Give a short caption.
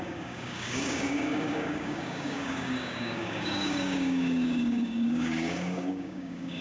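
Street traffic: car engines revving as they drive past, rising and falling in pitch, with several short horn toots.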